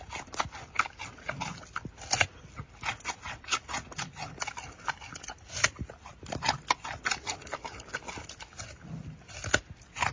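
Giant panda biting and chewing a raw carrot: an irregular run of sharp crunches, several a second.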